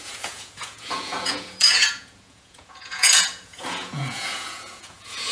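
Metal clinks and clatter from a cable machine's weight stack and cable hardware during tricep pushdown reps. There are a handful of sharp clinks, the loudest about three seconds in.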